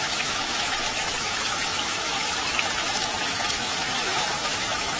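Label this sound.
stream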